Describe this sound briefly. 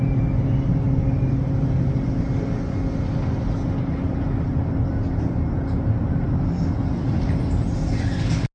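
Steady low drone of a cruise ship's engines and machinery, with a constant hum running through it.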